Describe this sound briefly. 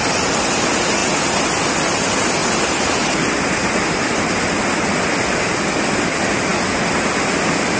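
Water from a small forest waterfall rushing over rocks.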